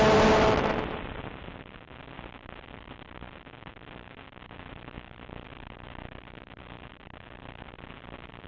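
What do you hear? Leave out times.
Onboard audio of an FPV model plane in flight: a loud, steady hiss with the drone of its motor and propeller.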